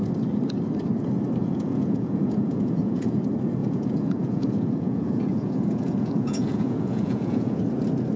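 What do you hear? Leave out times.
Steady cabin noise of an Airbus A380 in flight: an even rush of airflow and engine noise.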